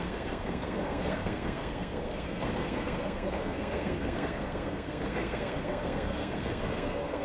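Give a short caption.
Coal train's open-top hopper cars rolling past, a steady loud rumble and rattle of wheels on rail.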